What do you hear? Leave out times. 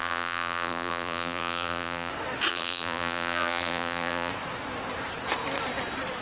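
Insects buzzing.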